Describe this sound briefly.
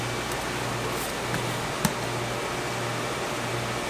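Steady hum of kitchen machinery with a low, pulsing throb, broken by a few light clicks and knocks from the steel bowl and trays being handled.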